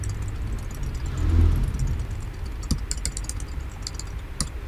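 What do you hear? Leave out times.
Computer keyboard typing.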